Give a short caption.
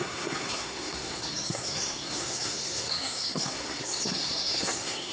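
Footsteps on a dirt woodland path, with a songbird singing high runs of rapid notes that jump from pitch to pitch.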